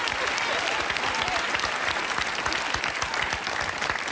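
Studio audience and contestants applauding steadily.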